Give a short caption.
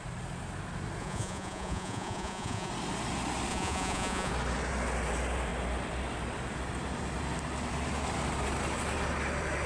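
Diesel trucks and a car driving slowly past one after another, their engine noise swelling and fading with each pass-by.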